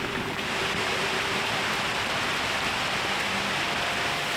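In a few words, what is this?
stream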